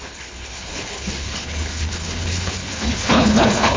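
Tofu deep-frying in hot oil in a small pan, sizzling and growing steadily louder.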